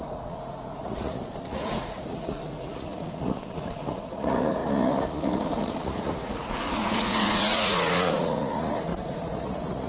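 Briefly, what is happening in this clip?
Single-cylinder two-stroke engine of a Suzuki RM250 motocross bike, ridden hard and heard from on the bike.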